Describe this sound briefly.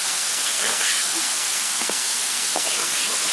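Waterfall spilling onto rock and into a shallow pool: a steady rushing hiss, with a few faint short clicks over it.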